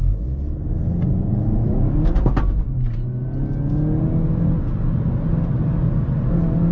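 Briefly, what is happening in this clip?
Hyundai Kona N's turbocharged 2.0-litre four-cylinder accelerating hard from a launch-control start, heard inside the cabin.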